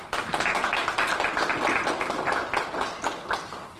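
A small group of people clapping by hand, a brief round of applause that thins out and fades near the end.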